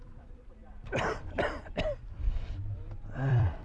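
A sick man coughing three times in quick succession, then a short voiced sound falling in pitch near the end.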